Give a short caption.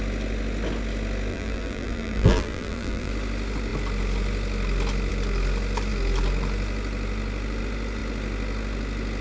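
Diesel engine of a Caterpillar 424B backhoe loader running steadily while the backhoe arm digs out bamboo roots. Three sharp knocks stand out.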